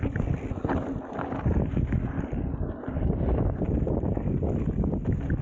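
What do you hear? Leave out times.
Mountain bike ridden at speed on a dirt trail: wind buffeting the microphone over the rumble of tyres on dirt, with many small clicks and rattles from the bike.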